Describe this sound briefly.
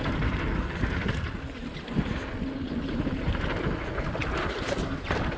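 Mountain bike rolling down a dirt flow trail: steady wind noise over the microphone with low tyre rumble. It swells and eases with speed and is broken by a few sharp knocks from bumps.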